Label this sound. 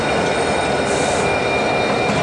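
locomotive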